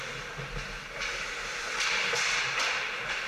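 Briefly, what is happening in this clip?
Ice hockey skate blades scraping and hissing on the ice.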